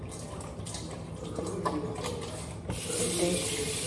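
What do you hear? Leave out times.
Tap water running into a kitchen sink as raw chicken is washed and rubbed with salt, with scattered light knocks.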